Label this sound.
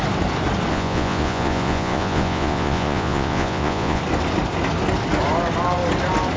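tractor engine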